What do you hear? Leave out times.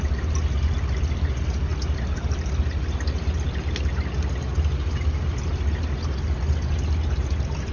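Small pond fountain spilling water onto the pond surface: a steady pouring trickle with drips, over a steady low hum.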